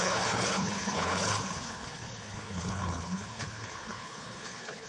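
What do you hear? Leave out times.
Jeep CJ Renegade's engine working hard through mud.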